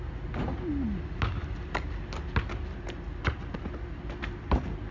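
Basketball bouncing on asphalt after a shot at a portable hoop: five separate bounces at widening intervals, the first, about one and a half seconds in, the loudest.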